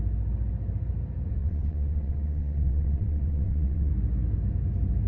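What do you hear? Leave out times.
Stadler GTW diesel train heard from the passenger compartment: a low rumble of the diesel power pack and running gear, with a steady hum of engine tones.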